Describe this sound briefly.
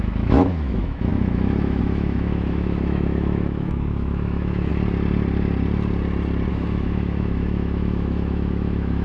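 Motorcycle engine catching and settling into a steady run.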